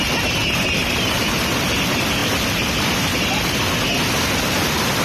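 Fireworks batteries firing in a dense barrage, many shots and bursts running together into one loud, steady wash of noise without a break.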